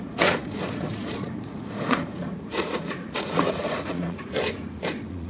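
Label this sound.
handling noise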